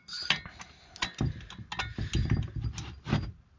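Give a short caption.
Irregular metal clinks, clicks and knocks of a 3mm T-handle hex key working the tight cylinder screws of a small two-stroke chainsaw, with dull handling thumps as the saw is held and turned.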